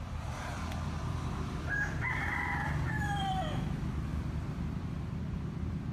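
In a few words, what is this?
rooster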